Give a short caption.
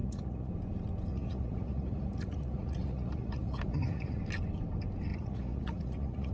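Steady low hum of a car idling, heard from inside the cabin, under small clicks and smacks of eating with the fingers from a plastic bag.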